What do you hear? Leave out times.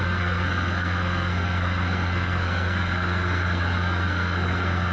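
Cessna 150's four-cylinder Continental O-200 engine and propeller running steadily in flight, heard inside the cabin as a constant low hum under a rushing noise.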